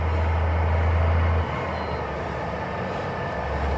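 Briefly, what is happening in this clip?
Heavy vehicle's diesel engine idling, a steady low rumble.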